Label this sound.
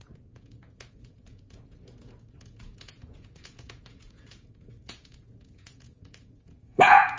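dog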